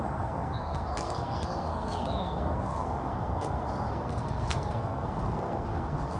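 Footsteps on a grassy, leaf-strewn path, irregular soft steps, with small birds calling in short high notes over a steady outdoor background hiss.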